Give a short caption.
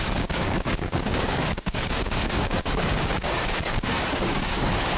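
A stash of fireworks going off all at once: a continuous loud mass of bursts and crackling, with sharper bangs standing out now and then.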